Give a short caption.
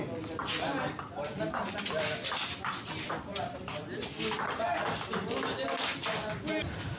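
Table tennis rallies: the ball clicking sharply off paddles and the table in quick runs of hits, with people talking nearby.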